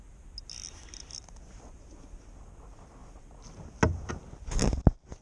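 Handling noise on a body-worn action camera: light clicks and rattles about half a second in, then a few sharp knocks and a brief scrubbing rush near the end as a hand presses and rubs against the camera.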